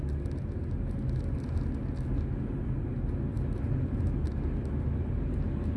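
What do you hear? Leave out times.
Car engine and road noise heard from inside the car.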